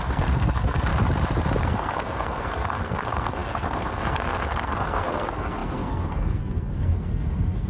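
Car driving on a snow-packed road, heard from inside the cabin: a loud, steady low rumble of road and engine with wind rushing over the extension ladder tied to the roof. The rushing hiss eases off about five and a half seconds in.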